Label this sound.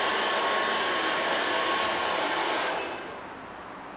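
robot vacuum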